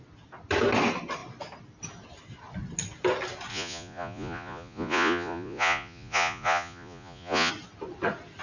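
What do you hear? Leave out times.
Knocks and clattering of people moving about a lecture room.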